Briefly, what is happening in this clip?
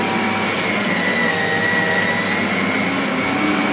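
An electric motor running steadily with a whine.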